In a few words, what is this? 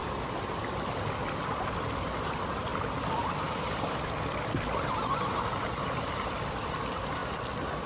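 stream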